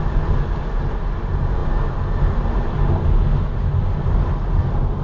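Steady road and tyre noise inside a Tesla Model 3's cabin at freeway speed: an even low rumble with a fainter hiss above it.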